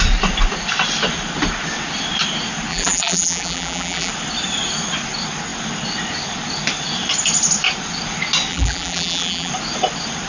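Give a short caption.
Glass canning jars and a plastic canning funnel clinking and knocking as applesauce is ladled in.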